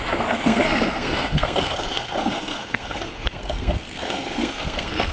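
Water splashing and sloshing, a run of many small irregular splashes.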